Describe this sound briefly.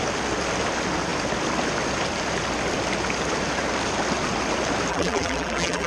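Fast river water rushing over rocks in a riffle: a steady, even rush of moving water.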